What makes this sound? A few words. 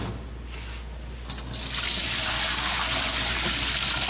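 liquid pouring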